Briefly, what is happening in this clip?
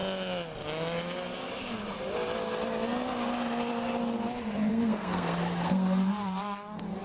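Rally car engine revving hard on a snow-covered stage, its pitch climbing and dropping again and again as it shifts through the gears. The sound breaks off abruptly several times where clips are cut together.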